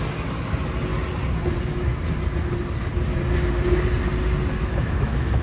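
Road noise of a moving vehicle: a steady low rumble that slowly grows louder, with a faint steady hum in the middle. A brief sharp squeak comes just after the start.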